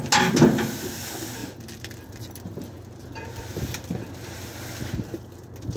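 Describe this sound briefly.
Large cardboard cargo boxes are shoved and slid across a truck bed, giving scraping and dull knocks.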